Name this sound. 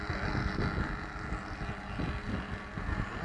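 model boat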